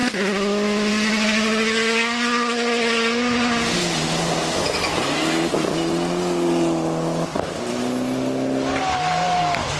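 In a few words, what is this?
rally car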